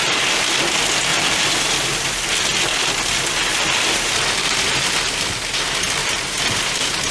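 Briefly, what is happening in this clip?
Torrential rain pounding on a car, swelling and easing in waves as strong wind gusts drive it against the vehicle.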